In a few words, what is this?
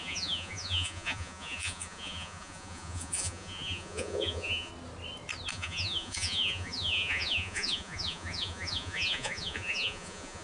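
knife carving wood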